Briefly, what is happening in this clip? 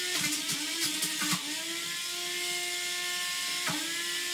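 Antweight combat robot's spinning weapon running at a steady high-pitched whine.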